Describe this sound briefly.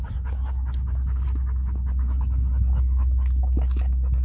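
Adult Vizsla panting quickly and evenly, mouth open, over a steady low hum.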